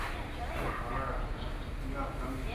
Sec., Zhongshan Rd., 宜蘭市和睦里 - In the restaurant
In the restaurant, Traffic Sound
Sony PCM D50+ Soundman OKM II
Yilan City, Yilan County, Taiwan